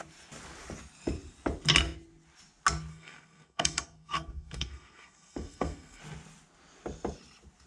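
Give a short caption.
Irregular metal clicks, knocks and scraping from a mini lathe spindle and pipe being worked by hand as an angular-contact spindle bearing is drawn into the headstock.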